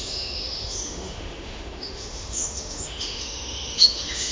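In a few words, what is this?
songbird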